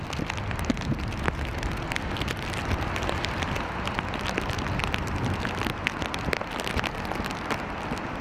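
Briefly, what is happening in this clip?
Steady rain falling on pavement and foliage, with a dense patter of small drop taps close to the microphone.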